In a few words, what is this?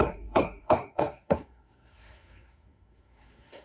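rubber mallet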